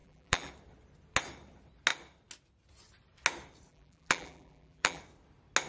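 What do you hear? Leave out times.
A charcoal forge fire burns with a steady rushing noise.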